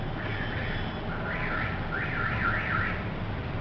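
A faint, high warbling alarm tone sweeping up and down about five times in quick succession, over steady low hiss.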